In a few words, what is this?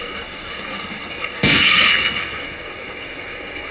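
gunshot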